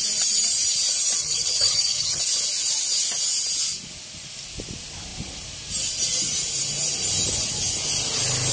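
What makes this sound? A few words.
metal scraping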